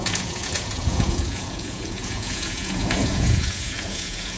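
Curry leaves sizzling and crackling in hot ghee in a small tadka (tempering) pan: a steady hiss full of small crackles that starts as the leaves go in.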